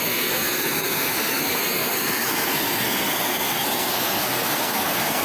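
Steady rush of water falling over a small creek waterfall, running at reduced flow after some days without heavy rain.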